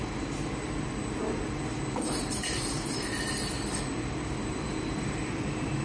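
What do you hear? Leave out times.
Steady mechanical drone of bakery machinery, with a few sharp knocks and clinks.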